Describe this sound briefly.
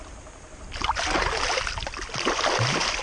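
Water splashing and sloshing close to a kayak in two long spells.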